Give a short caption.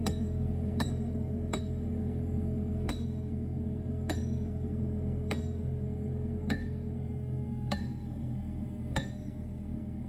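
Spike maul driving steel track spikes into wooden railroad ties.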